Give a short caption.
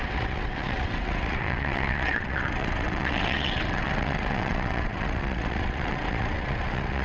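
Racing kart engine running hard, heard from the driver's seat, its pitch rising and falling with the throttle through the corners. It is continuous and loud throughout.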